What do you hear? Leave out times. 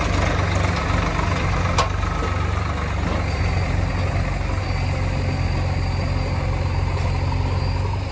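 Heavy diesel engines running: first a tractor pulling a trailer loaded with soil.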